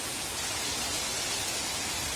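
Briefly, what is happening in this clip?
Steady rain falling on paved ground and rooftops, an even hiss throughout.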